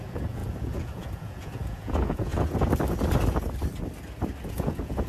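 Safari game-drive vehicle on the move: engine and tyre rumble with knocks and rattles, and wind buffeting the microphone. It gets louder about one and a half seconds in.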